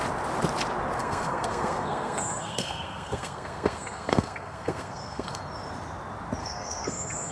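Footsteps climbing sandstone steps and walking on a dirt path, about two steps a second, over a steady outdoor hiss. A few short bird chirps come in partway through and again near the end.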